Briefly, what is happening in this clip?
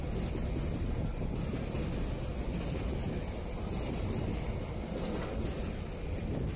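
Loaded container wagons of a freight train rolling past close by: a loud, steady rumble with wheels clicking over the rail joints.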